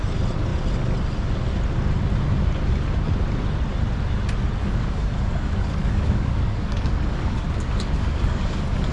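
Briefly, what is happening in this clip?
A boat's motor running steadily under way, a continuous low rumble with wind buffeting the microphone.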